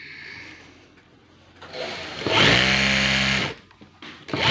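Electric sewing machine stitching through bedsheet fabric: after a quiet pause it runs for about a second, speeding up then holding steady, and runs briefly again near the end.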